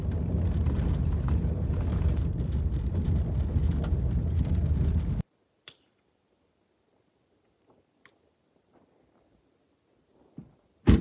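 Road noise inside a Subaru Outback's cabin while it drives on a dirt road: a loud, steady low rumble of tyres and engine, which cuts off suddenly about five seconds in. Then it is near silent apart from a few faint clicks, and near the end there is one loud thump as the car's rear liftgate is shut.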